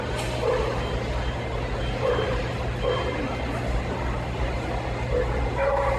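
Steady low hum of a large indoor hall with a murmur of voices, broken by a few short dog barks from dogs around the ring, the strongest about five and a half seconds in.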